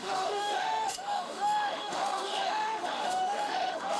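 A crowd of mourners shouting together in rhythmic, repeated cries during zanjeer matam, many men's voices overlapping. A single sharp click stands out about a second in.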